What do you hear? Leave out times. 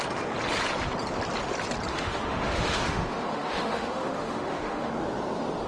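Steady rush of river water with wind rumbling on the microphone.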